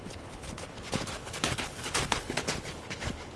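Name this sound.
horse hooves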